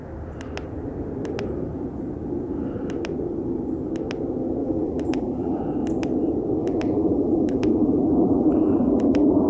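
Trail camera's push button clicked repeatedly, about once a second, stepping back through the saved photos. Underneath is a steady low rumble that grows louder.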